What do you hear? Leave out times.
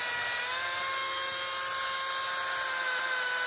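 A Makita 36-volt cordless chainsaw with a somewhat dull chain cuts through a log. Its electric motor gives a steady high whine over the rasp of the chain in the wood.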